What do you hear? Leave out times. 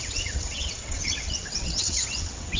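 Wild birds chirping with many short, quick calls.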